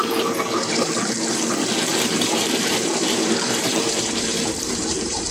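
Kitchen tap running steadily into a sink as dishes are washed by hand.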